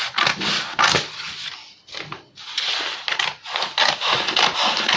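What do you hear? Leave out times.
Large tailor's scissors cutting through a sheet of pattern paper in a run of quick, irregular snips, with the paper rustling as it is held and turned.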